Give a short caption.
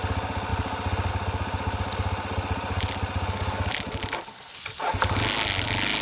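Off-road motorcycle engine running at low, steady revs while riding a dirt trail.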